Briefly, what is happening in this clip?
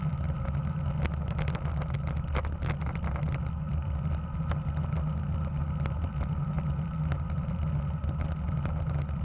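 Riding noise picked up by a handlebar-mounted camera on a Giant TCR road bike at speed: steady wind rush and tyre rumble on asphalt, with frequent small clicks and rattles from road vibration.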